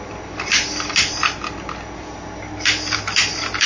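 Handling noises as a hand-held hair dryer is picked up: a few short clicks and knocks about a second in, then a quick cluster of them near the end.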